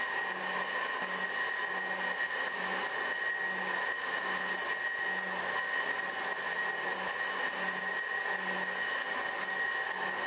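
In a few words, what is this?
metal shaper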